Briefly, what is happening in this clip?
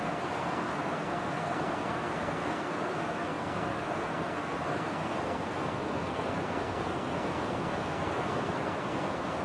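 Steady loud rush of airflow and jet engine noise inside a KC-135 Stratotanker's boom operator pod in flight.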